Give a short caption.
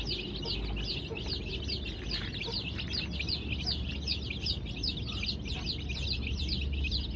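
A brood of baby chicks peeping continuously, many high chirps overlapping at once.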